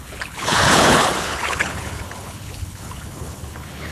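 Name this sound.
waves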